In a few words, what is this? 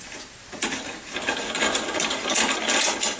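clamp screw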